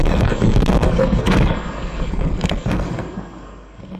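Loud, dense crackling and knocking over a low rumble, loudest in the first second and a half and then fading steadily away.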